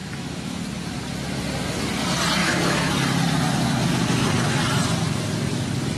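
Engine hum, growing louder over the first few seconds and easing slightly near the end.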